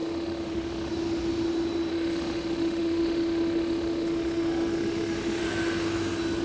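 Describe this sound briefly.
Jet airliner engine noise: a steady drone with a constant low hum, and two brief swells of hiss.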